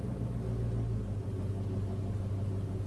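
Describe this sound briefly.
Lincoln Town Car's 4.6-litre V8, fitted with an H.O. conversion, heard at the exhaust tailpipe.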